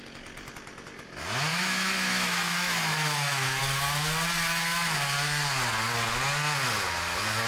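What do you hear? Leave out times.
Scattered clicks and knocks.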